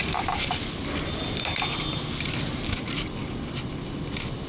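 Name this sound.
elevator button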